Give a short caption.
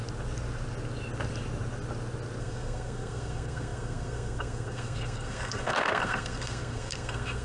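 Handling noise on a body-worn spy pen camera's microphone: clothing and handled items rustling and clicking against it over a steady low hum.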